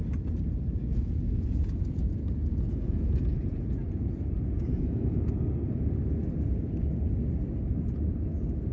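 Steady low rumble inside a jet airliner's cabin as it rolls along the runway after landing: engine noise and the landing gear running over the pavement.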